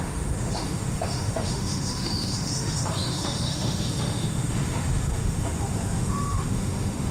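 Birds calling outdoors, with a run of quick high chirping trills in the middle over scattered short lower calls. Underneath lies a steady low rush of breeze and sea and a constant high hiss.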